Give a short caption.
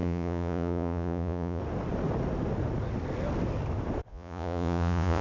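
Wind buffeting the camera's microphone during a tandem parachute descent under an open canopy.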